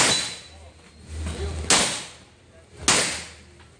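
Three handgun shots, the first about 1.7 s before the second and the second about 1.2 s before the third, each ringing out briefly off the walls of the shooting bay.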